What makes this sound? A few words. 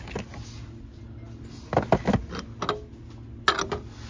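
glassware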